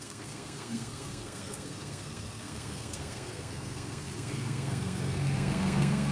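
Battered sandwich deep-frying in hot oil in a kadhai, a steady sizzle of bubbling oil. A low steady hum grows louder in the second half and eases off near the end.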